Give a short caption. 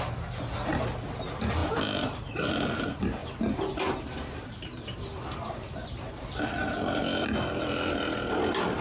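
Young pigs grunting in a pen, with short calls and frequent sharp knocks and clatter as they nose and push at the trough and wooden gate.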